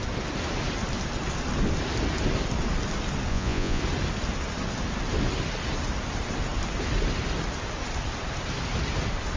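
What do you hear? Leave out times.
Loud, gusting rush of noise with a deep rumble: wind buffeting the microphone.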